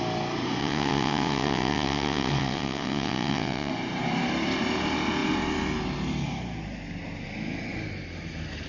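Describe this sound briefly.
A diesel 4x4's engine running and revving under load as it drives over muddy grass on street tyres, its revs rising and falling.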